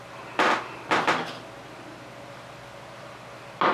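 A few short knocks and scrapes against a quiet background: two about half a second apart around the first second, and another sharp one near the end.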